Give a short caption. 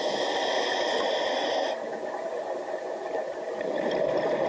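Scuba diver breathing through a regulator underwater: a slow, regular cycle of regulator hiss and exhaled bubbles.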